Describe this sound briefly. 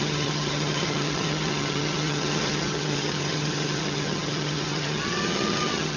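Saurer SPz A1 San tracked armoured carrier driving off-road, heard from the driver's position: its engine runs steadily, with a fainter whine that wanders up and down in pitch.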